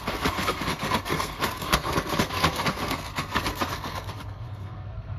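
Quick, crinkly rustling as hands toss and pack chili-coated cabbage for kimchi, about four or five strokes a second, which stops abruptly about four and a half seconds in and leaves a steady low hum.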